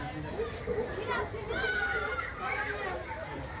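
Crowd of people talking, with children's high voices calling out as they play.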